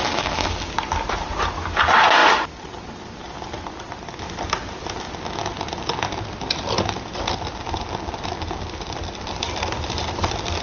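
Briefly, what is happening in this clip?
A wood fire crackling and popping in a cast-iron wood stove as the kindling catches.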